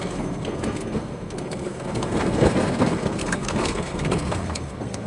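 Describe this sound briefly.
Pickup truck plowing snow, heard from inside the cab: the engine runs low and steady under scraping and rattling, with scattered knocks and bumps.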